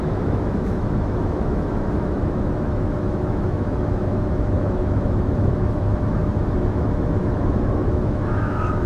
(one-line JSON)
{"date": "2011-10-29 14:03:00", "description": "Brussels, Rue Wiertz - Parc Leopold\nJust behind the European parliament, a huge air conditioning system.", "latitude": "50.84", "longitude": "4.38", "altitude": "77", "timezone": "Europe/Brussels"}